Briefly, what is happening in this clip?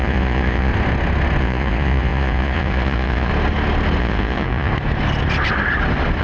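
Racing kart engine running hard at race pace, heard onboard over a steady rough rush of noise. Its pitch rises and falls with the throttle through the corners.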